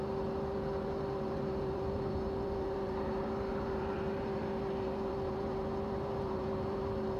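A steady machine hum holding a few fixed tones over a level hiss, unchanging throughout.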